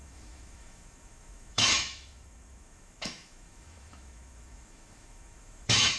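Barbell with rubber bumper plates set down hard at the bottom of deadlift reps: two loud clanking thuds about four seconds apart, about one and a half and five and a half seconds in, with a lighter knock between them.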